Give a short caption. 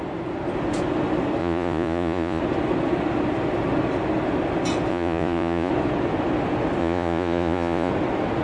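Steady cabin noise inside a Boeing 747-400 in cruise: a constant rush of airflow and engines with a low hum.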